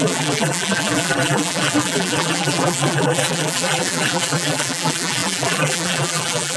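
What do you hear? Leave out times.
High-speed grinder spinning a Scotch-Brite pad disc against the aluminum deck of a cylinder head, a steady whine over a dense rubbing hiss: final polishing of the head-gasket sealing surface.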